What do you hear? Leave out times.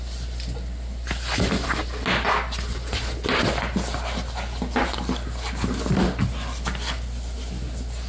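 Handling noises from a rolled cloth-topped playmat being unrolled and smoothed flat on a table: irregular rustles, soft taps and brushing sounds, with a few sharper knocks.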